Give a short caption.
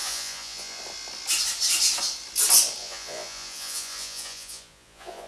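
Aileron and flap servos in a Multiplex Lentus RC glider's wing whirring in short bursts as the transmitter stick is moved, driving the ailerons up for the crocodile (butterfly) brake setting.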